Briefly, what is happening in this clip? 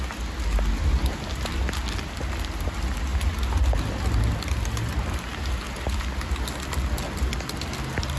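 Rain falling steadily, with scattered ticks of drops striking nearby surfaces over a low rumble.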